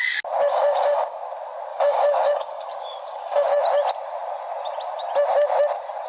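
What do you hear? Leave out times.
A run of different animal calls spliced back to back, each clip ending in an abrupt cut. It opens with demoiselle cranes calling.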